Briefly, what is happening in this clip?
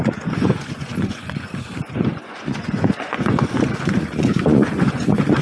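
Mountain bike descending a dirt singletrack at speed: tyres rolling over dirt and roots while the bike rattles and clatters in quick irregular knocks, with wind buffeting the microphone.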